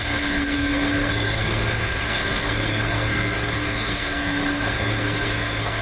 台北市立美術館, Taiwan - Environmental sounds
Birdsong, Traffic Sound